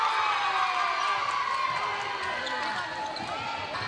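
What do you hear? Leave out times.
A basketball being dribbled on a wooden gym floor during play, with repeated bounces and the voices of players and onlookers in the hall.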